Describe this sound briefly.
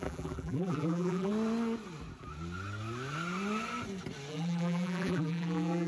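Rally car's engine revving hard, its pitch climbing and dropping back several times, with its tyres squealing as it slides.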